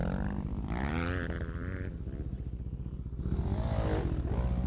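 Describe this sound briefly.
2009 KTM 450 dirt bike's single-cylinder four-stroke engine under way, its revs rising and falling continuously, with repeated short gusts of wind noise on the microphone.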